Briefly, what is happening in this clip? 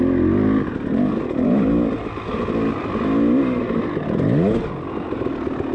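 Dirt bike engine revving hard and falling off again and again as the rider works the throttle and gears through an enduro course, with a few light clatters.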